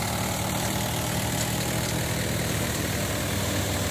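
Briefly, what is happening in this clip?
Mahindra 475 DI tractor's four-cylinder diesel engine running steadily under load as it drives a thresher, over the thresher's constant rushing and whirring.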